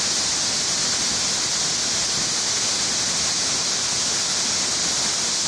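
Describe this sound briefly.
Waterfall pouring into its plunge pool close by: a loud, steady, even rush of water that doesn't change.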